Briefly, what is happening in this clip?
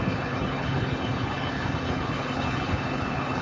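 Commuter train approaching and passing, cab car leading, with its running gear rumbling and wheels knocking over the rails.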